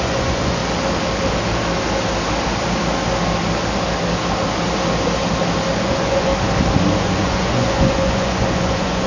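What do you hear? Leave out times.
Steady rushing noise of wind on a handlebar-mounted camera's microphone and bicycle tyres rolling on asphalt while riding, with a steady high hum throughout and a few small knocks from the bike later on.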